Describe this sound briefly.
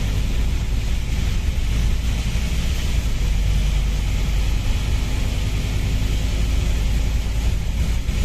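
Loud, constant hiss of an air leak from the compressed-air system of a moving Scania N230UB bus, over the steady drone of its engine.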